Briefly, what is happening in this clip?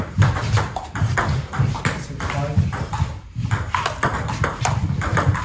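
Table tennis ball being hit back and forth in a rally, sharp clicks of the ball on the bats and table in quick succession.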